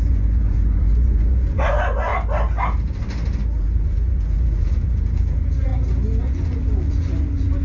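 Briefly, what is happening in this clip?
Double-decker bus in motion, heard from inside the top deck: a loud, steady low rumble of drivetrain and road noise, with a hum that rises and falls as the bus speeds up and slows.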